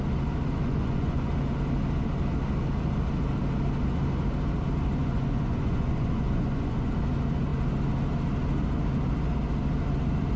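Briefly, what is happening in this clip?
Helicopter in steady cruise flight: an even, unbroken rotor and engine drone with a strong low hum.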